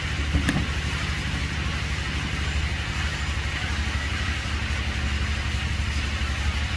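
A steady low engine rumble, running evenly under a constant hiss, with one short click about half a second in.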